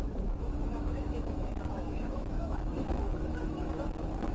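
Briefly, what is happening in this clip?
A JR West 103 series electric train running, heard from its cab.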